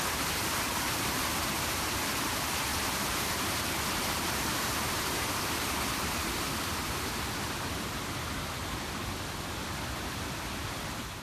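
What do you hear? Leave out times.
Fast river rapids below a waterfall, swollen with spring snowmelt.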